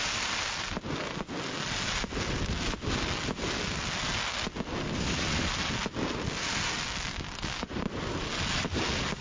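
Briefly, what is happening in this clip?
Aerial fireworks going off.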